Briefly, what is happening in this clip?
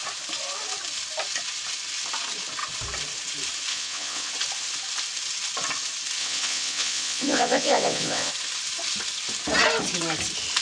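Food frying and sizzling in a wok, with occasional clanks and scrapes of metal pots and utensils.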